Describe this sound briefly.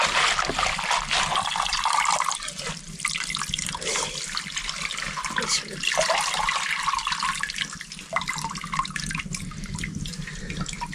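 Water splashing and trickling.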